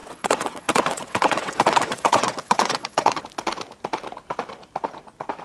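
A quick, uneven run of hard clopping knocks, several a second, loudest about one and a half seconds in and then thinning out.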